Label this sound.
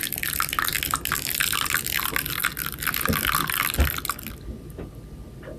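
pouring liquid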